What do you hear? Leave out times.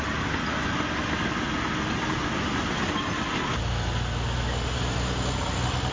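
Dump truck engines running as the tipper beds are raised and rock and dirt slide out, with scattered knocks of stones falling onto the pile. A reversing alarm beeps in several runs of evenly spaced beeps.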